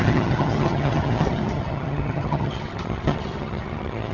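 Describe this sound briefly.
Third-rail electric multiple unit running over pointwork.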